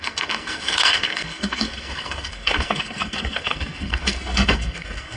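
Clicks and knocks of a cordless drill being handled on a wooden work surface, the loudest knock about half a second in.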